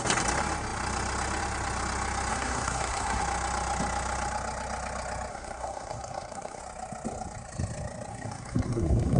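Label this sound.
vehicle engine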